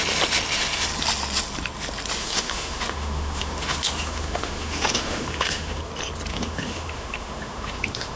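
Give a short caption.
Close-miked mouth sounds of a person eating instant black bean noodles (jjajang): slurping strands and chewing, with many short clicks throughout.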